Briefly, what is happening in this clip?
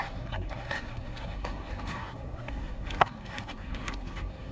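Eating noises: fast-food packaging rustling and crinkling.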